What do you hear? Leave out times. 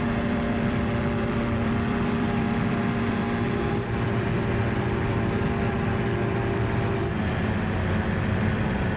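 Quicksilver ultralight's engine and propeller droning steadily in flight, with wind rushing past the open airframe.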